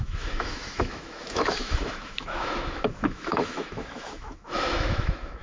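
Irregular scrapes, knocks and rustles of a climber scrambling over rock, with a louder rush of noise about four and a half seconds in.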